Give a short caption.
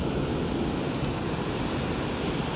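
Water rushing over a low river dam spillway and churning below it: a loud, steady, even rush of white water.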